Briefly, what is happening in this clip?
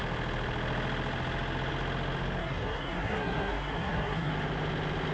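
Kubota L2650's three-cylinder diesel engine chugging steadily as the tractor drives along in fourth gear.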